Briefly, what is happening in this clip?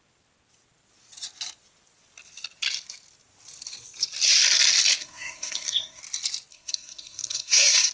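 Handling noise.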